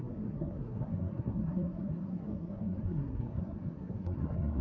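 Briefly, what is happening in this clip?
Steady low rumble of a car driving along a road, heard inside its cabin: engine and road noise with small swells in loudness.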